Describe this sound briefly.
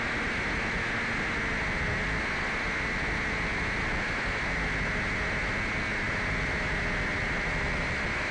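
Steady, loud static hiss from the recorded audio channel of an analog FPV video link, which carries no sound, only noise.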